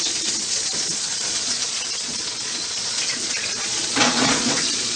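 Two New York strip steaks sizzling steadily in oil in a hot cast iron skillet as it is slid into the oven, with light metallic clinks and a brief louder scrape of the pan on the oven rack about four seconds in.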